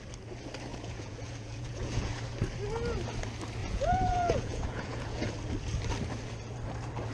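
Boat outboard motor idling with a steady low hum under wind and water sloshing against the hull. A little before the middle come two short drawn-out calls from a distant voice.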